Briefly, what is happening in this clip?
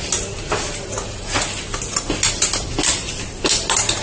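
A steel spoon clicks and scrapes against a kadai as thick masala is stirred.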